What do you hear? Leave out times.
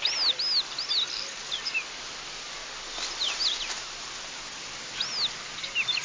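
Hen harrier nestlings begging with short, high-pitched arched chirps that come in small clusters of two or three notes, over a faint marsh background.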